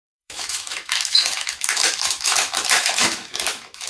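Foil Pokémon booster pack wrapper crinkling and tearing as hands pull it open, a dense run of quick rustles starting about half a second in. The pack's seal is stubborn and takes effort to break.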